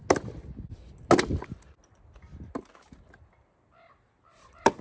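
Splitting axe striking firewood rounds: sharp chops with a cracking ring, two in the first second or so, the loudest about a second in, and another blow near the end.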